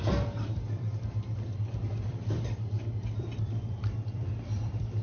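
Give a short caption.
Kitchen knife scraping and knocking against a plastic cutting board as a small fish is filleted, a few separate strokes.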